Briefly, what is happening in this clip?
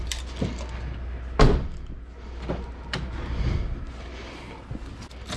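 Clunks and rustling of someone moving about a Nissan's back seat and climbing into the driver's seat.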